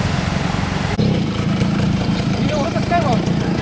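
A steady low rumble with a sudden change about a second in, likely an edit; a voice comes in during the second half and grows loud near the end.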